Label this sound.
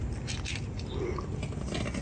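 laptop keyboard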